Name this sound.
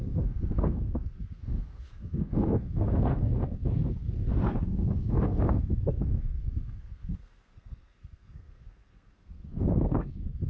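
wind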